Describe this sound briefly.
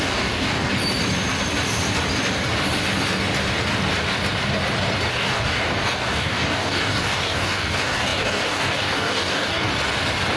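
Long freight train of tank wagons behind an LDE2100 (060-DA) diesel-electric locomotive rolling past close by: a loud, steady rumble of wheels on rails, with brief high wheel squeals a few times.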